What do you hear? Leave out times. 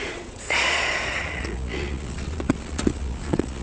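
Light crunching of footsteps in fresh snow, a scatter of small crackles.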